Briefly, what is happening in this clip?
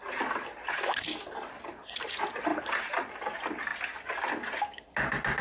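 A spoon stirring soapy water with vinegar in a plastic basin: irregular swishing and sloshing with light knocks.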